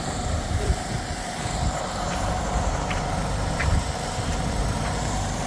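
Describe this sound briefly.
A machine running steadily, a low engine-like hum with a constant held tone, with a few short knocks over it.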